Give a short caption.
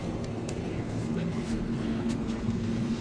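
Steady low rumble of a parked airliner's cabin during boarding.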